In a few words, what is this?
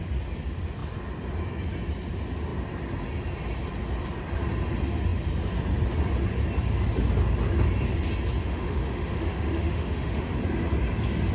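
freight train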